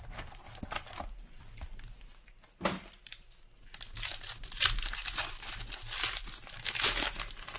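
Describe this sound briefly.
Foil trading-card pack torn open and its wrapper crinkled by hand.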